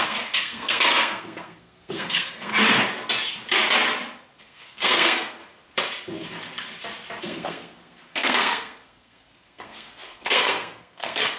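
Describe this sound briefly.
Masking tape being pulled off the roll and wrapped around a black sheet-metal stovepipe section to mark a cut line, in many short tearing bursts with pauses between.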